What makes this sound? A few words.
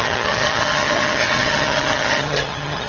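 motor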